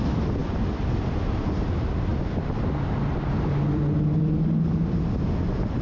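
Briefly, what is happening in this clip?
Wind buffeting a car-mounted camera microphone at driving speed, with the low hum of the Dodge Challenger R/T's 5.7-litre HEMI V8 and road noise underneath.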